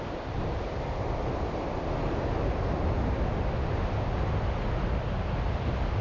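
Steady wind noise on the microphone, with ocean surf washing in behind it.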